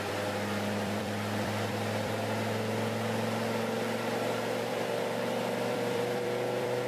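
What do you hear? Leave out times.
Ford Focus ST's turbocharged 2.5-litre five-cylinder engine running on a rolling road through a de-catted full Mongoose exhaust, its note climbing slowly and steadily.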